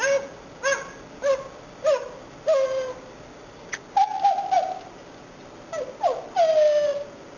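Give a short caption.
Pet parrot calling in its cage.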